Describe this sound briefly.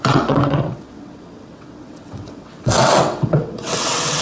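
Scattered knocks and scrapes of a knife working a fish on a plastic cutting board.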